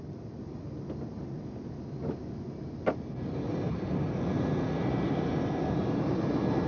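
Jet airliner taking off, a DC-9 with its two rear-mounted jet engines at takeoff power; the engine noise grows steadily louder as it rolls and lifts off. A brief sharp click about three seconds in.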